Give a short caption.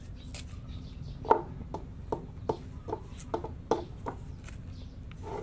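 A cleaver shaving the skin off a purple-fleshed tuber in short, irregular scraping strokes.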